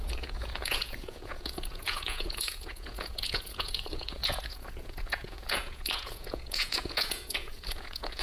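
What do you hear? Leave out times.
A person chewing and biting food up close: many small, sharp, wet clicks and smacks at an irregular pace.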